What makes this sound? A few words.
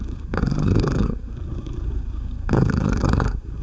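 cat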